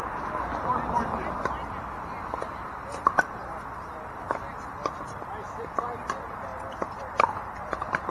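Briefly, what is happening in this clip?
Pickleball paddles striking plastic balls: sharp, irregular pops, some louder than others, over a murmur of distant voices.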